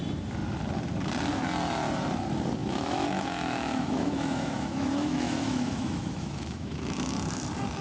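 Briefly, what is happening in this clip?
A procession of cruiser and touring motorcycles riding past one after another, their engines running in a continuous mass of sound.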